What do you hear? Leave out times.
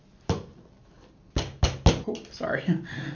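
Sharp knocks and clicks of a mannequin head being fitted onto a metal tripod head stand.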